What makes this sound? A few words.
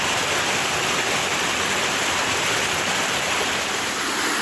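waterfall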